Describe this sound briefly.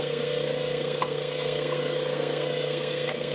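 Sunnen honing machine running with a steady hum while a Willys connecting rod is stroked back and forth on the oiled honing mandrel, resizing the worn rod's big-end bore.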